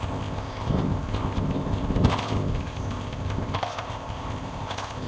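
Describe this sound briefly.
A bicycle being ridden uphill.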